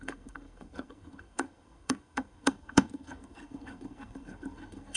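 Irregular sharp clicks and taps of a small insulated screwdriver working the screw terminal on a consumer unit's neutral bar as a neutral conductor is put back in and tightened. The loudest click comes about three seconds in.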